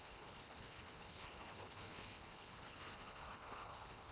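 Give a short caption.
Cicadas calling in a steady, high-pitched chorus from the summer trees.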